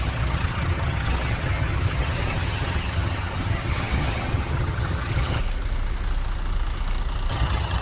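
Steady wind buffeting the phone's microphone on an open beach, a fluctuating low rumble over a hiss of surf breaking gently on the sand.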